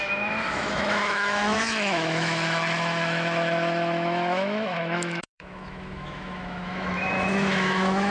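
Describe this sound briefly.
Rally cars on a gravel stage at full throttle, engines revving high, the pitch climbing and dropping as they shift gears and come closer. Several separate cars in short clips, each cut off abruptly.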